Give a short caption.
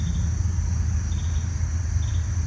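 Insects chirping and droning.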